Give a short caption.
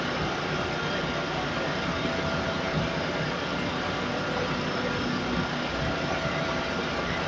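Vehicle engines idling steadily, a continuous hum.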